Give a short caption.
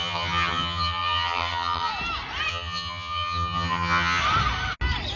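Volleyball passing drill on a hardwood gym floor: many short, high sneaker squeaks, balls being struck and bouncing, and players calling out.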